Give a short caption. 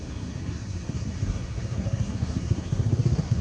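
Motor vehicles passing.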